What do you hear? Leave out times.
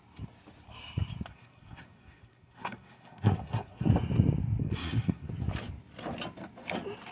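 Cylinder head of a GM LLT V6 being worked loose and lifted off the block by hand: irregular metal clunks, knocks and scrapes.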